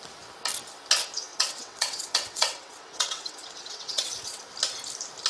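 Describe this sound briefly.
Ghee heating in an aluminium kadai.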